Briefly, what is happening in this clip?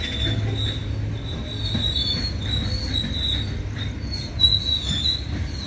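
Loaded ballast hopper wagons of a freight train rolling slowly past, with a continuous low rumble and a high, wavering squeal from the wheels that comes and goes.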